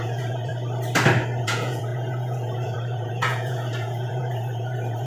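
Kitchen work at the counter: a sharp knock a little over a second in and two lighter knocks later, over a steady low hum.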